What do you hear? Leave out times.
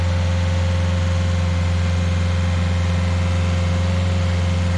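Rayco RG50 stump grinder's engine running steadily with a deep, even hum while the machine moves across the chip pile.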